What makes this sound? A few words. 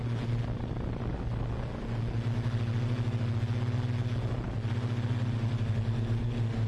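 drone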